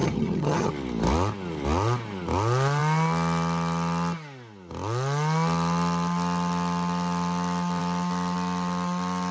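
Mitsubishi TL261 26cc two-stroke backpack brush cutter engine blipped several times, then revved to full throttle. It drops back for a moment around the middle, then revs up again and holds a steady high speed, picking up quickly with little throttle.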